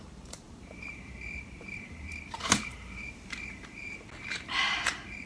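Plastic drink bottle being handled and its cap twisted: a sharp click about two and a half seconds in and a short crinkle near the end. A faint high chirp repeats about four times a second through most of it.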